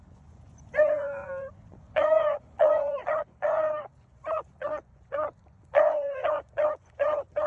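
Beagle baying on a rabbit's scent trail, the voice of a hound running the track. One drawn-out bawl about a second in, then a run of short, quick chop barks, two or three a second.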